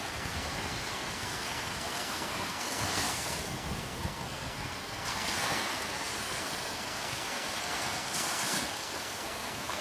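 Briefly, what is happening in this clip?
Ocean surf.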